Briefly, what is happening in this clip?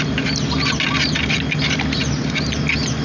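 Birds chirping and calling many times in quick succession, over a steady low hum. A spoon stirs urea fertilizer into water in a plastic bucket, with a few sharp taps.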